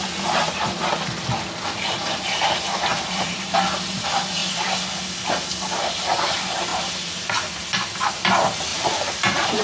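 Minced-meat bolognese sauce sizzling in a frying pan as wooden tongs stir and scrape through it, with a few sharp taps of the tongs against the pan near the end.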